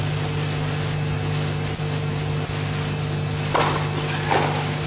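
Two tennis ball strikes near the end, about three quarters of a second apart: a serve, then the return off the other racket. Under them, steady hiss and hum from an old broadcast recording.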